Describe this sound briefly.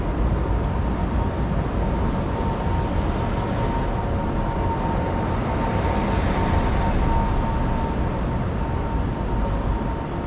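Steady outdoor urban background noise: a low rumble.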